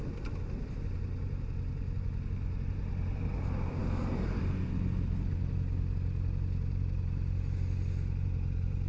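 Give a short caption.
Motorcycle engine heard from the rider's seat, cruising at a steady engine speed.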